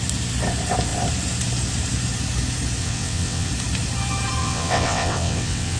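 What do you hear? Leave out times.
Cumin seeds, sliced garlic and curry leaves sizzling steadily in hot oil in a frying pan, with a few faint pops: the tempering (chunk) for dal. A steady low hum runs underneath.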